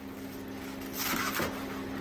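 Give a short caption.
Kitchen knife slicing leafy greens on a wooden cutting board: a few sharp knocks of the blade on the board and short runs of crisp cutting through the leaves, over a steady low hum.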